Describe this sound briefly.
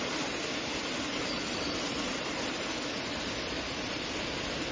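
Three small jet engines on a go-kart running hard: a loud, steady rush with several high turbine whines gliding up and down as the throttle changes.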